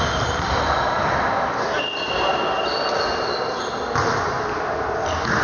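Indoor volleyball match in a sports hall: a steady wash of voices and crowd chatter echoing around the hall, with thuds of the ball and short, high squeaks coming and going.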